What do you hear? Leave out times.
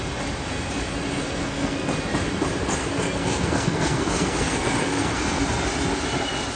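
Freight cars of a long mixed freight train rolling past close by: a steady rumble of steel wheels on rail with clickety-clack over the rail joints.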